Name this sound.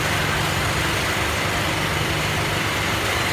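hiss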